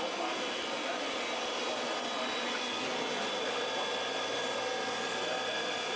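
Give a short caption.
Steady mechanical rushing noise, even and unbroken, with faint voices under it.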